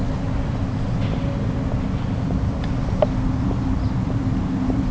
auf einem Parkweg des Campus' der Donau-Universität Krems, vor der ersten Vorlesung.
28 January 2013, 08:20